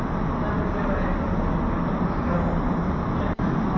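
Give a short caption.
Loud, steady machine noise from a running vertical-shaft hydroelectric turbine and generator.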